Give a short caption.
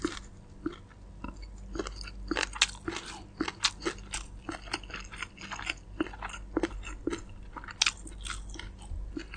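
A person chewing and crunching crispy fried chicken, with many irregular sharp crunches of the fried coating as it is bitten and chewed.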